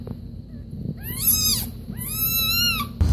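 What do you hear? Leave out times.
Newborn kittens mewing while nursing: a string of high-pitched mews.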